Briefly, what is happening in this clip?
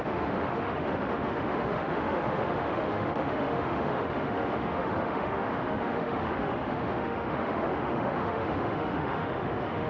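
Steady rush of wind over an exterior-mounted camera on a Cessna 182 Skylane in flight, mixed with the drone of its engine and propeller.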